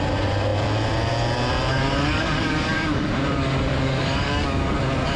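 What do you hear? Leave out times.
Racing kart's Vortex VLR 100cc two-stroke engine at full race pace, its revs climbing and dropping again and again as it accelerates and brakes through corners.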